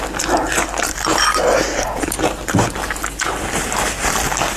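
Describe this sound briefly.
A person biting and chewing a crumb-coated fried patty, crunching through its crust with a steady run of crackly chews.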